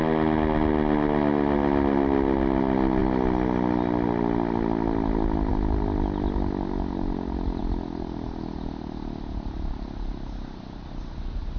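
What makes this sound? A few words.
warning siren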